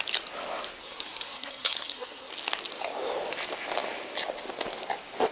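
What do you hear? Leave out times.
A person chewing and eating a soft custard-filled milk roll: moist mouth and lip smacks with many quick, irregular clicks.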